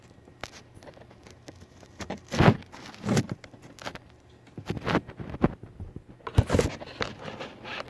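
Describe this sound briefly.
Scattered knocks and clatters of kitchen work.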